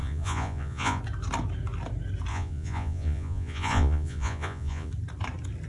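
A dog faintly chewing small treats: an irregular string of short crunches, the loudest about three and a half seconds in.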